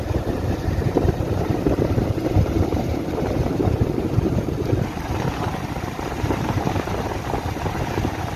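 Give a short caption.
A Bajaj Pulsar 150's single-cylinder engine running while the motorcycle is ridden along, with rushing wind noise.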